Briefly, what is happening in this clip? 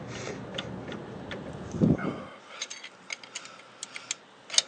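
Small metal clicks and clinks as tools and loose parts are worked by hand among the rocker arms and injector of an open Cummins L10 diesel cylinder head.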